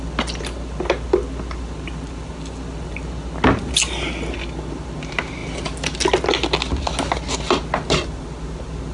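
Close mouth sounds of someone chewing fruit: scattered wet clicks and smacks, busier in the second half.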